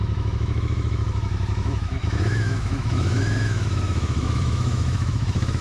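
Royal Enfield Continental GT 650's parallel-twin engine running at low revs as the bike rolls slowly over grass, a steady rumble. A few brief rising and falling tones come in around the middle.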